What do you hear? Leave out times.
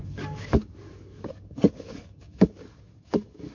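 Shovel blade scraping and jabbing into packed soil under a concrete sidewalk, with dirt dropping, as a tunnel is dug beneath the slab.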